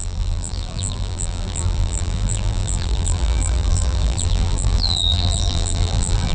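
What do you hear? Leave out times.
Outdoor bird ambience fading in over a low rumble.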